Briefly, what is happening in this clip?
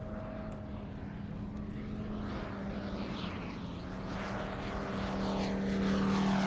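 Giant-scale radio-control F4F Wildcat's Moki 250 radial engine running at steady power as the plane flies past.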